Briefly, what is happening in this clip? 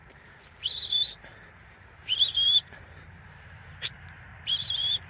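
A handler's whistle giving sheepdog commands.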